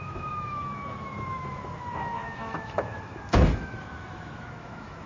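A car door clicks open about three seconds in and is shut with a loud thud a moment later, as the passenger climbs out. Under it runs a long siren tone that slowly falls in pitch.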